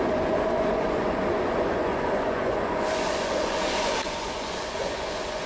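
Train running by with steady running noise and a faint held tone. About three seconds in, a hiss starts and ends a second later with a sharp click.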